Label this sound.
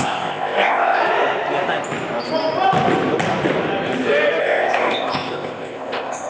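futsal game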